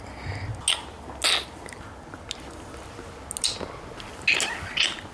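Wet kissing: about five short lip smacks and tongue slurps at irregular gaps.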